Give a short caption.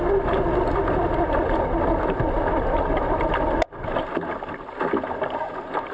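OSY-400 racing boat's two-stroke outboard engine idling with a wavering pitch.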